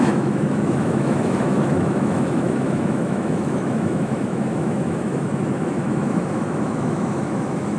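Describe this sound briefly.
Steady low rumble of a car's engine and tyres heard from inside the cabin while driving on a highway.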